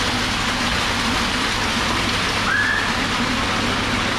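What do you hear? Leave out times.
Small artificial waterfall splashing over rocks into a pool.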